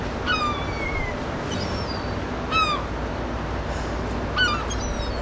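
Gulls calling: about five short, downward-sliding mewing calls, two close together near the end, over a steady low rumble.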